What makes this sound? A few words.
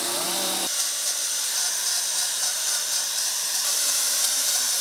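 grinder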